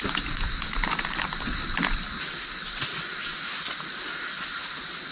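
Rainforest insects droning high and steady. About two seconds in, a louder insect buzz starts up, pulsing about four times a second. Light clicks sound in the first half.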